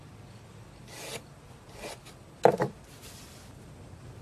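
A wooden board sliding and scraping across a paper template on a table, with two quick, sharp knocks a little under two and a half seconds in.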